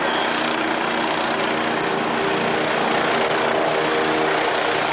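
Helicopter passing low overhead: steady rotor and engine noise, growing a little louder about halfway through as it comes closest.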